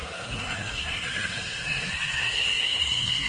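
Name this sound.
electric skateboard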